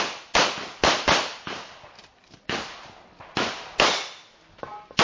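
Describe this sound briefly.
A Glock 17 9mm pistol fired rapidly: quick pairs and strings of shots, with short pauses between strings.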